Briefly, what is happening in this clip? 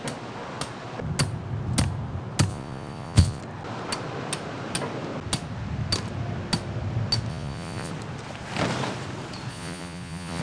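Tent pegs being hammered into the ground.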